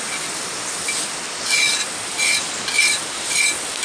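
Butter sizzling on a hot pie iron, with a squeaky scraping about every half second as the butter is rubbed across the hot metal plates.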